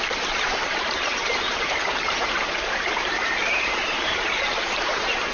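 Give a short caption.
Running water trickling and splashing steadily.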